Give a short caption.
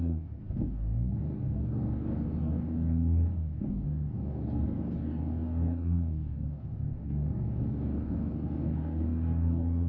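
Straight-piped Kenworth C500's Cummins diesel pulling hard up through the gears, the engine note breaking briefly at each of about six shifts. A high whistle climbs in pitch between shifts and falls away at each one.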